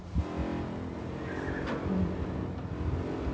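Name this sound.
wind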